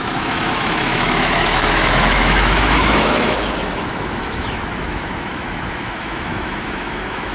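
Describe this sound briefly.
Motor vehicles driving past one after another on a street, engine and tyre noise swelling and fading.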